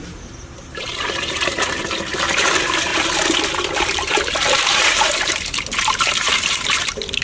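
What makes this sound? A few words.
water splashing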